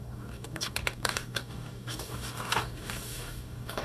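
Paper pages of a picture book being turned and handled: a string of faint crinkles and crackles, loudest a little before three seconds in.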